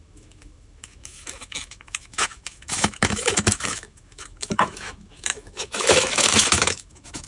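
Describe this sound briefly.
Plastic toy packaging being opened and handled.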